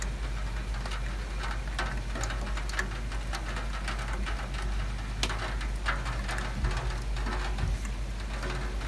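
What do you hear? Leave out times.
Light rain, with raindrops ticking and dripping irregularly onto a window and sill, over a low steady hum.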